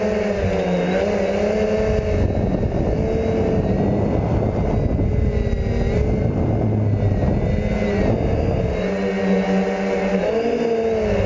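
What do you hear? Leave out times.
DJI F450 quadcopter's brushless motors and propellers whining up close from the onboard camera, several pitches rising and dipping together as the throttle changes.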